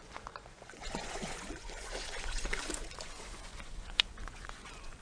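Water trickling and dripping in small splashes, with scattered light clicks and one sharp click about four seconds in.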